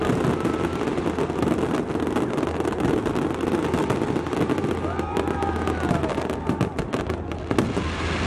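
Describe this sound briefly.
Fireworks display: a dense, continuous crackling of bursting aerial shells, with a low rumble underneath.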